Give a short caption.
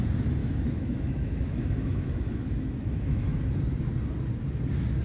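Double-stack intermodal well cars of a freight train rolling past, with a steady rumble of wheels on rail and an odd clack.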